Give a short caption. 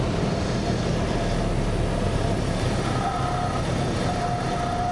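Cockpit noise of a light single-engine propeller aircraft landing: steady loud engine and airflow noise.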